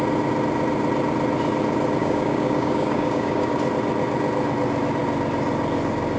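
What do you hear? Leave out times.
Setra S415 NF city bus's diesel engine running steadily.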